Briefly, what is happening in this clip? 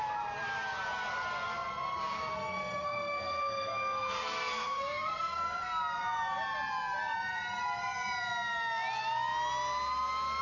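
Several sirens wailing at once, overlapping and rising and falling in pitch.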